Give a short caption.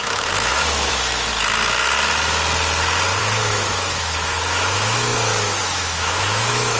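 Toyota Dyna truck's diesel engine idling steadily.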